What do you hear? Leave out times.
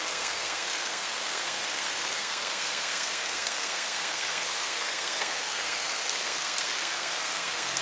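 Thunderstorm rain falling steadily on trees and garden: an even hiss.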